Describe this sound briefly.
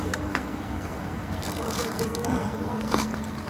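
Hands scooping and pressing potting soil into a plastic seed tray, with scattered soft rustles and light clicks of the tray.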